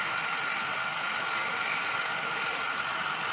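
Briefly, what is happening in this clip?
Small wood lathe running with a steady whine, a hand-held chisel scraping the spinning wooden spindle at times.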